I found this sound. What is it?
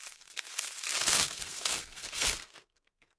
A crumpled up piece of paper being flattened back out again.
paper, wastepaper, scrunched, crumpled, ball